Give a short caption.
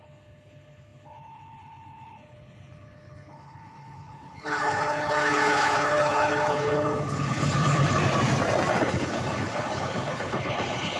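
A two-tone level-crossing alarm alternates between a higher and a lower note.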